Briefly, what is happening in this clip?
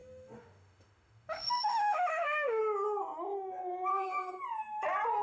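An Alaskan Malamute and a Siberian Husky howling together: long, wavering howls at different pitches that overlap, with short breaks between them.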